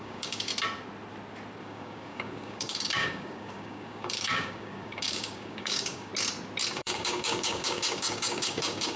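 Ratchet wrench on the 3/4-inch nut of a C3 Corvette rear strut rod bolt, clicking in several short bursts of strokes as the nut is backed off. Near the end it settles into a steady run of about seven or eight clicks a second.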